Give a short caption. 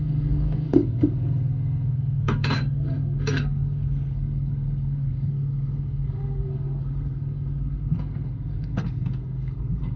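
Metal kitchenware clinking as a spoon, a tin and aluminium kettles are handled: a few separate sharp clinks.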